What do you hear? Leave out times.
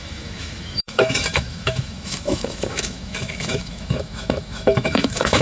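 Bamboo-handled digging tool scraping and striking soil and stones in a hole.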